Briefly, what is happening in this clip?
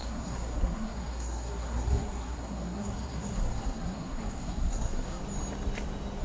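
Small birds chirping repeatedly in short, high, falling notes.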